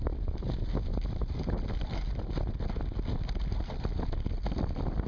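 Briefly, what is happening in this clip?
Mountain bike running fast over a dirt woodland trail, heard through a seatpost-mounted camera: steady wind noise on the microphone and tyre rumble, with many small knocks and rattles as the bike goes over bumps.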